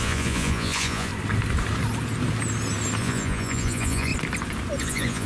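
African painted dogs (African wild dogs) twittering: a scatter of short, high-pitched chirps and squeaks, broken by a few sharp clicks, the loudest right at the start and about a second in.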